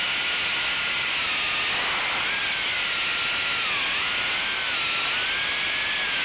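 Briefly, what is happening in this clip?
Whine of a 3-inch FPV quadcopter's brushless motors (1407 3400kv) spinning HQProp 3x3x8 three-blade props, over a steady hiss. The pitch wavers with throttle, dipping briefly several times and climbing back.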